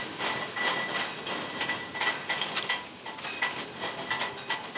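Date-sorting conveyor line running, a busy clatter of irregular clicks and knocks with a faint high tone that pulses a few times a second.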